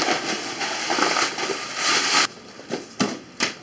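A cardboard shipping box being rummaged through and shaken, its contents and packing rustling and crinkling for about two and a half seconds, then two short knocks near the end.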